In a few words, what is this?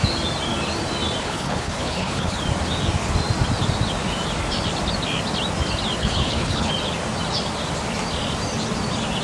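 songbird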